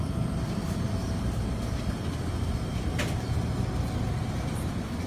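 Steady low rumble and hum of a small store's interior machinery, such as running refrigerated drink coolers, with one sharp click a little past halfway.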